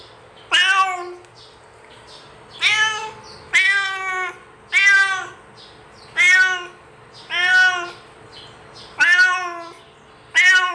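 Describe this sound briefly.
Domestic cat meowing over and over.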